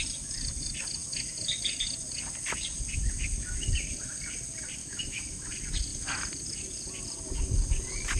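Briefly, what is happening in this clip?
Chorus of insects, a steady high-pitched drone, with birds chirping over it now and then.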